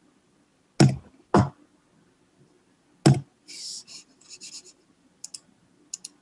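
Computer mouse clicks picked up by a headset microphone: three sharp clicks in the first half, then faint scratchy rustles and a few light ticks. They are repeated clicks while a slide presentation is stuck and will not advance.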